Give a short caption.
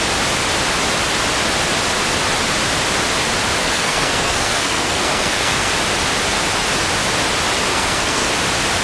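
Loud, steady static hiss, like a television tuned to no channel, that starts abruptly and stays level: playback noise from a blank stretch of videotape.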